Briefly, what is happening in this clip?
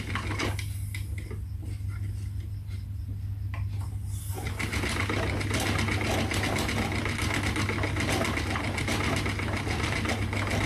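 Spinning wheel running steadily while plying silk and merino yarn: a whirring mechanical sound with rapid clicking over a low hum.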